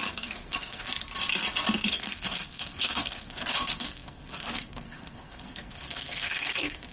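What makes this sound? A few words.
scrubbing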